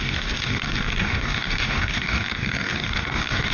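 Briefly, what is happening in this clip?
Edges scraping and chattering over hard, crusty snow on a fast downhill run, with wind buffeting the microphone.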